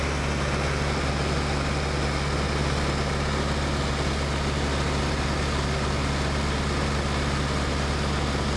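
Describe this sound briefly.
Luscombe light aircraft's piston engine and propeller droning steadily in flight, heard inside the cabin as a constant low hum under a steady rush of air and engine noise.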